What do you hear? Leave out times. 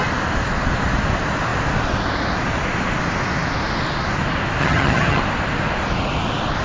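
Steady rushing of floodwater pouring through a dam's open spillway gates.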